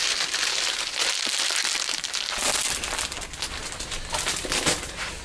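Plastic-wrapped bundles of pocket tissue packs crinkling as they are picked up and carried, a run of small crackles that peaks about one and a half seconds in.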